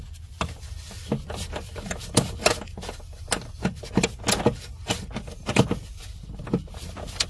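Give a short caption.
Irregular metallic clicks and clinks of hand tools working on the clutch pedal bracket bolts under a car's dashboard, over a low steady rumble.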